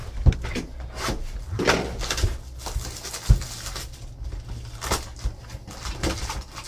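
Plastic shrink-wrap crinkling as it is torn off a cardboard trading-card hobby box, with the box being handled and opened: irregular rustles and a few light knocks.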